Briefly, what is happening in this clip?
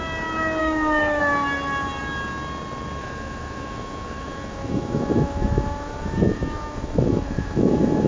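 Brushless electric motor (KD KA450H 3200kv) spinning a 6x5.5 APC pusher propeller on a flying foam RC jet.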